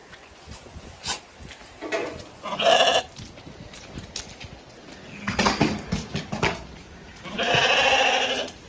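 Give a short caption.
Zwartbles sheep bleating.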